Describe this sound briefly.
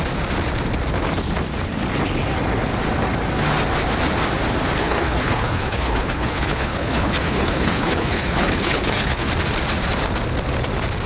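Rental go-kart engine running hard at racing speed, heard from on board the kart, mixed with steady wind noise on the microphone.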